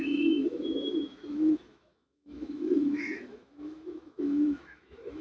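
Racing pigeons cooing: low, rolling coos over and over, as a pigeon looking for its nest mate calls. There is a short break about one and a half seconds in.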